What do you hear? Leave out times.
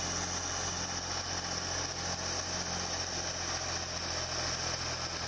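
Small tractor engine running steadily while pulling a Yeomans keyline plow through the ground.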